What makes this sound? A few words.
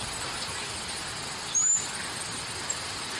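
cedar waxwing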